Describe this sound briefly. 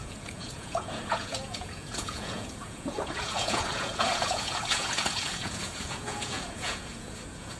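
Water sloshing, splashing and trickling as a white tiger wades through its shallow pool.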